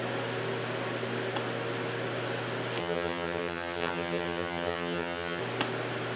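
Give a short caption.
Steady low hum and hiss of background noise, with a few faint, scattered ticks.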